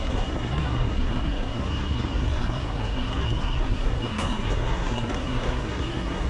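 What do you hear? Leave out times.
Steady low vehicle rumble with a faint, constant high whine.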